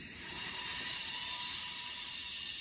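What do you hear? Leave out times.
Loaded coal train's gondola cars rolling past: a continuous low rumble of wheels on rail under high-pitched wheel squeal that swells and fades several times.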